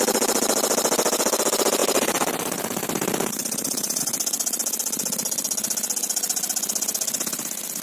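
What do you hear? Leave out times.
Fiber laser marking steel: a rapid, harsh buzzing crackle as the pulsed beam ablates the surface, over a steady high hiss.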